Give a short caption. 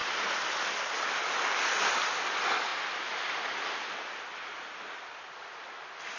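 Ocean surf breaking and washing up a sandy beach.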